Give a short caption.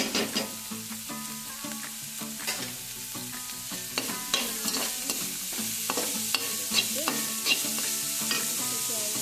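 Chopped vegetables sizzling in hot oil in an iron kadhai while a perforated steel spatula stirs them, scraping and knocking against the pan again and again.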